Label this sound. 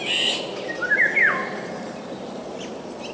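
songbird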